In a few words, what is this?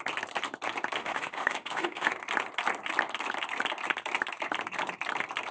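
applause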